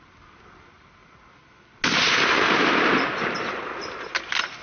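A single rifle shot about two seconds in, its report echoing and fading away over about two seconds, followed by a few sharp clicks near the end.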